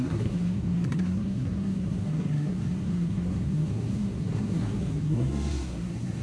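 Car engine idling with a steady, deep exhaust note that wavers slightly in pitch, with a short rev about five and a half seconds in.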